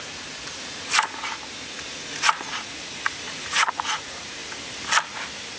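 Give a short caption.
A cleaver dicing a white radish on a wooden cutting board.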